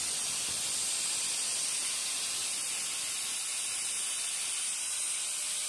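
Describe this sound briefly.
Electric angle grinder with a thin cutting disc cutting the steel bolts of a nut-and-bolt hinge.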